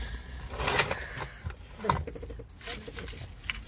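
Small metal items jingling and clicking, with rustling, as a handbag is rummaged through.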